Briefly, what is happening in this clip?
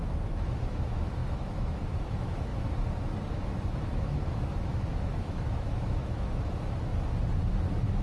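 Road and tyre noise inside the cabin of a Waymo Chrysler Pacifica minivan cruising at speed.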